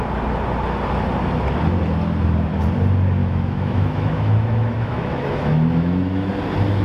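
City traffic noise, with a Ferrari SF90 Stradale's twin-turbo V8 coming through from about one and a half seconds in. Its engine note climbs in pitch near the end as the car accelerates.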